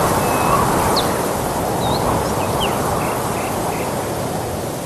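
Outdoor ambience: a steady rushing noise with a few faint, short bird chirps scattered through it.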